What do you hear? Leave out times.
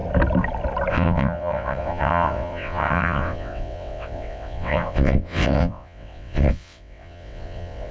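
Rushing river water heard through a submerged waterproof camera housing.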